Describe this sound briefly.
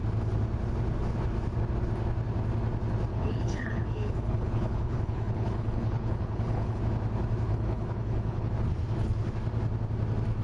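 Scania OmniCity single-deck bus in motion, heard from inside the passenger saloon: a loud, steady low engine drone with road noise, its pitch shifting now and then as the bus speeds up and slows.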